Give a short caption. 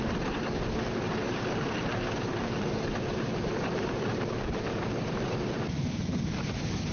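Small engine of a Barbos motorized tow (motor-dog) running steadily as it pulls sleds over snow and ice.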